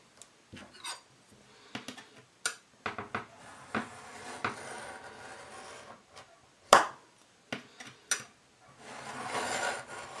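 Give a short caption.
Knife blade drawn repeatedly along a steel ruler, cutting through veg-tanned leather about 2 mm thick.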